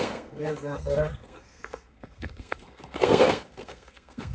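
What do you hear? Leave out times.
Snow shovel scraping and pushing snow along a paved path in a few separate strokes.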